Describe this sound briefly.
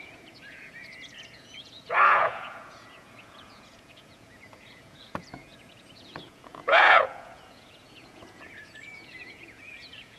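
Roe deer barking in alarm.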